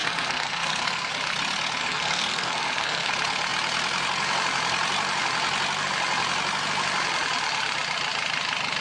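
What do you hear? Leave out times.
A vehicle engine idling steadily and evenly, with no revving.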